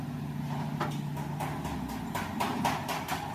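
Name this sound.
engine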